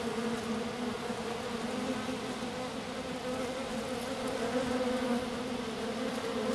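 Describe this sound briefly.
Honeybees of a small swarm clustered in the grass buzzing.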